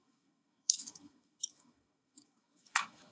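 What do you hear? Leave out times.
Handling sounds of a flat iron being worked through hair, with the rings and metal bracelets on the hand holding it: about eight scattered sharp clicks and clinks.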